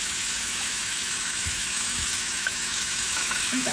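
Pork steak sizzling steadily in hot fat in a frying pan, its second side now frying.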